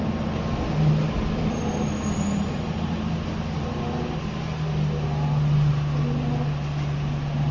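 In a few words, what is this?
washing machine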